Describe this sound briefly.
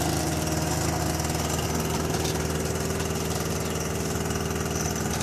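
Small gasoline engine running steadily, with a wavering higher note that rises and falls now and then.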